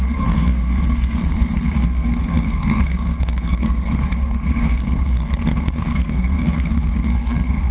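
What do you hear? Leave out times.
Wind rushing over a bike-mounted GoPro's microphone at riding speed, a steady deep rumble, with road-bike tyres humming on asphalt underneath.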